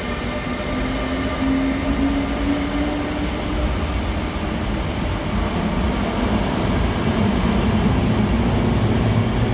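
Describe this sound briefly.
ÖBB double-deck passenger train approaching through a tunnel and running into an underground station. A low rumble builds as it nears.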